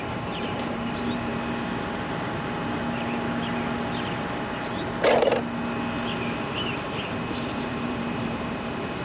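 Outdoor garden ambience: a steady low hum with faint, scattered bird chirps over it, and one brief rustle or knock about five and a half seconds in.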